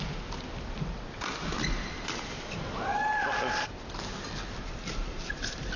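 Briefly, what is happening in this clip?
Badminton shuttlecock struck back and forth by rackets in a fast doubles rally: a quick run of sharp cracks.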